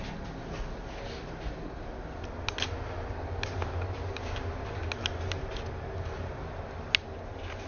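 Inside a Hitachi Urban Ace rope-traction elevator car: a short beep as the floor button is pressed, then a low, steady hum as the car starts and runs downward, with scattered small clicks and taps.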